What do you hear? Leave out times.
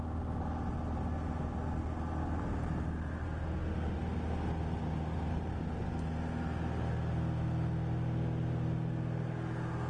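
Cessna 172's four-cylinder piston engine and propeller running steadily, heard from inside the cabin, with the engine note shifting a few times.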